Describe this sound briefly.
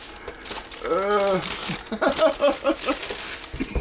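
Paper and plastic packaging rustling and crinkling as a box is unwrapped by hand.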